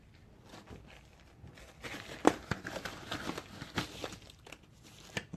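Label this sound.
crinkling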